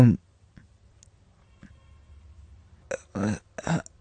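A man's voice ending a word, then a pause of near silence for about three seconds, then a few short, soft breaths and mouth sounds as he begins to speak again.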